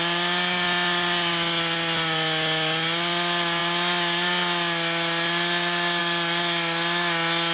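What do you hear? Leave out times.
Two-stroke chainsaw running at high throttle in an Alaskan-style chainsaw mill, ripping lengthwise through a log to cut a plank. The engine note holds steady.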